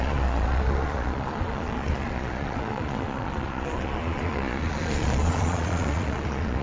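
City street traffic: vehicle engines running close by with a deep, steady rumble over continuous road noise.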